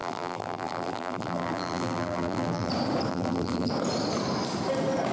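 Basketball game in a gym: the ball bouncing on the court in a run of sharp knocks, with short high squeaks of sneakers around the middle and a murmur of voices in the hall.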